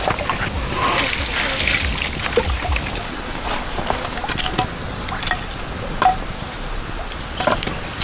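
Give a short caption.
Scattered sharp clicks and knocks of split firewood being handled and laid on a small newly lit campfire, over a faint steady hiss.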